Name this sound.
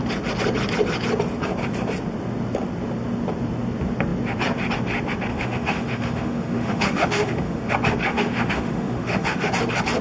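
file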